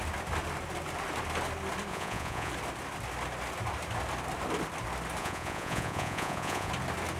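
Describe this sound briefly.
Birds cooing low and repeatedly over a steady background hiss.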